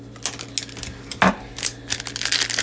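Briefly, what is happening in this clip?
Foil booster-pack wrapper crinkling and tearing as it is opened, with a few sharp clicks from handling.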